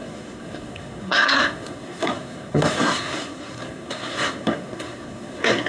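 A metal spoon and mixing bowl clatter and clink against each other. There is a loud clatter about a second in, then a few lighter knocks and scrapes, and a pair of clanks near the end.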